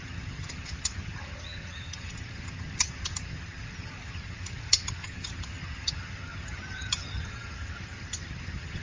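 9 mm P.A.K. blank cartridges being pressed one at a time into a Zoraki 2918-T blank pistol's magazine. About seven sharp clicks come a second or two apart over a near-silent background.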